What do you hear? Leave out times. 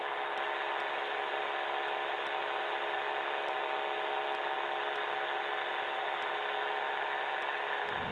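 Engine and pusher propeller of an Evolution Revo ultralight trike running steadily in cruise flight, a constant multi-tone drone.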